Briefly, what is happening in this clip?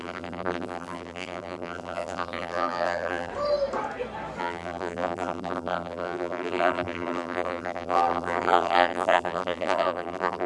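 Many voices chattering at once, overlapping so that no single speaker stands out.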